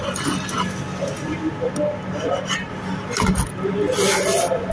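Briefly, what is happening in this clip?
Small metal steering parts clinking, tapping and scraping as they are handled.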